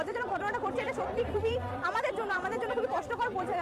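Speech only: a woman talking continuously, with chatter from a crowd behind her.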